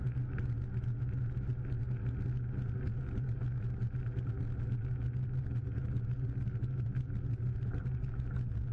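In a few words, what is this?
car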